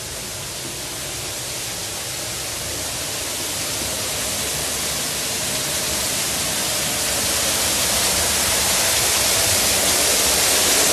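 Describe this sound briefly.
Garden waterfall pouring as a curtain of water into a pond, heard from the rock grotto behind it.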